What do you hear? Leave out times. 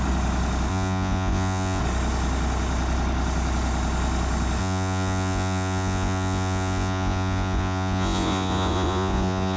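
1988 Ford 4610 tractor's three-cylinder diesel engine running steadily as the tractor drives slowly.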